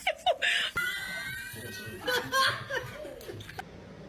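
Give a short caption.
People laughing in short, repeated chuckles, with a few sharp clicks among them.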